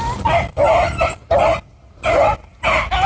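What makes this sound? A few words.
hound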